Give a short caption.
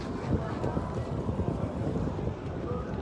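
Wind noise on a phone microphone, a steady low rumble, with faint voices in the background.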